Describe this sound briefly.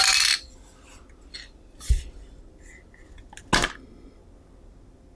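An aerosol spray-adhesive can being handled.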